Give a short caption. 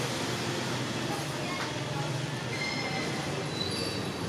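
Busy street ambience.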